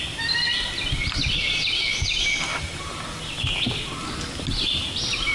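Songbirds chirping and trilling continuously, with a few light clicks and knocks scattered through.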